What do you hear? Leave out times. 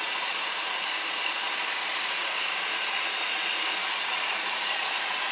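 Hoover Dynamic washing machine on its first intermediate spin with a heavily sudsed load in a sudslock: the drum motor runs with a steady high whine over a rumble.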